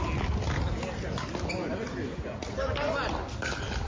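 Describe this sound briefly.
Pickleball paddles hitting a plastic ball, sharp pops at irregular intervals, with voices talking in the background.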